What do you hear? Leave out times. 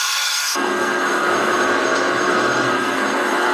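Machine spindle turning a 5 mm twist drill deep into a metal bar, a steady running whine from the machine and the cut.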